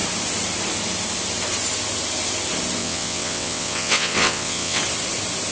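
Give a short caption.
Liton MHZ1560AX600II automatic finger-joint machine line running: a steady machinery hum under a loud hiss, with a few short sharp knocks scattered through.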